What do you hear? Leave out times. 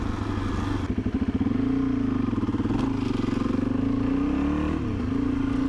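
Suzuki DR-Z400E's single-cylinder four-stroke engine running under load as the dirt bike is ridden through soft sand.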